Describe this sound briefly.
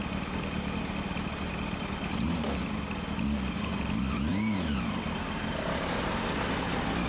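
Yamaha FZ400 four-cylinder engine with a Leo Vince L SBK aftermarket muffler idling steadily.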